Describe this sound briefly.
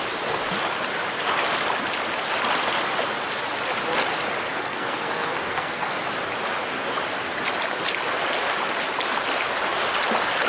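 Steady rush of running water.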